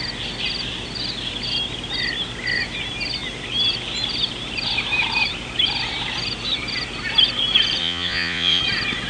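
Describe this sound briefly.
Wild birds calling in a dense chorus.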